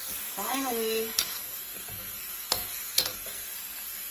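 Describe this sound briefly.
Broccoli, tofu and egg sizzling in a hot wok as they are stir-fried.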